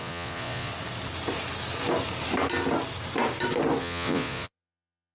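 Vegetables sizzling in oil in an aluminium pot, with a metal slotted spoon stirring and scraping against the pot from about a second in as sambar powder is mixed through. The sound cuts out abruptly near the end.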